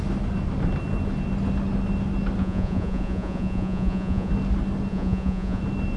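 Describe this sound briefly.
Escalator running, a steady low mechanical hum and rumble while riding down it.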